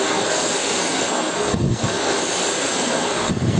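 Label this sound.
hair dryer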